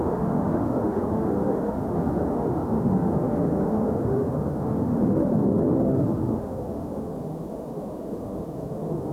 Sound effects > Vehicles
F22 Fighter Jet Flyover
F22 flyover recorded at the air force academy.
fighter-jet, plane, F22, aviation, jet, flying, aircraft, aeroplane, Air-force, flyover, fighter, airplane, military